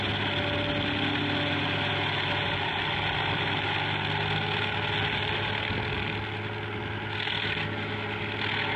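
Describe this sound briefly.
Rayco T275 tracked stump grinder's diesel engine running steadily under load as its cutter wheel grinds into a tree stump.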